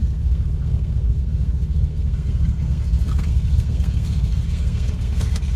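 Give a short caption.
The 1986 Chevrolet C6500 truck's 366 gas V8 engine idling, a steady low rumble that holds even throughout.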